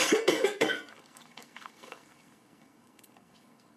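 A woman coughing several times in quick succession, over in about a second.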